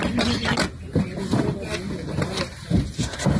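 Cardboard boxes being handled and set down in a truck's cargo box: scattered knocks and thumps with scuffing and rustling, the rustling heaviest at the start.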